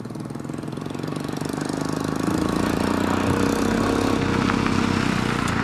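Royal Enfield Himalayan's single-cylinder engine approaching and riding past close by. It grows louder as the bike comes near, is loudest around three to five seconds in, and begins to fade near the end.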